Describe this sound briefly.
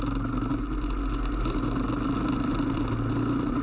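Go-kart engine running continuously, heard from a camera mounted on the kart itself, as the kart laps at varying speed.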